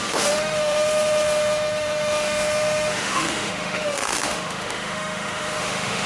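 Split-Fire 3490 two-way hydraulic log splitter running, its engine humming steadily with a steady whine over it. Wood splits with a sharp crack about half a second in, and again in a short cluster of cracks around four seconds in.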